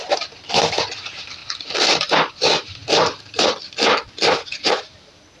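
A kitchen knife slices napa cabbage into thin strips on a plastic cutting board, in a steady run of chopping strokes about two a second. The strokes stop near the end.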